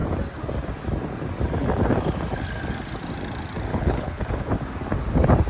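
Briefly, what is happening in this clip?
Vehicle engine and road noise while riding along a busy street, with wind buffeting the microphone.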